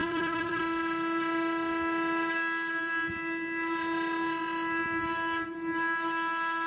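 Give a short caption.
Spindles of a multi-head 4-axis CNC wood router running at high speed while carving turned wooden balusters: a steady, high-pitched whine made of several tones, with cutting noise that swells and fades.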